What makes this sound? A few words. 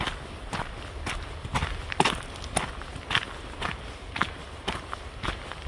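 footsteps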